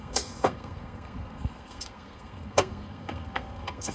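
Short, sharp clicks and puffs of air at a Firestone Ride-Rite air-spring Schrader valve as an air hose chuck is pressed on and off to add pressure, about five of them spread over a few seconds, the loudest near the end.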